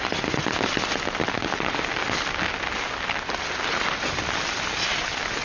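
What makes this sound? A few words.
grass rustling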